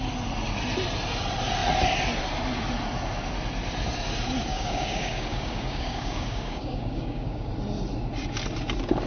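Steady road and engine noise of a car being driven, heard from inside. The sound changes abruptly about two-thirds of the way through, and a few sharp knocks come near the end.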